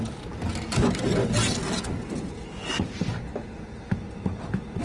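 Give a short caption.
Irregular handling noise.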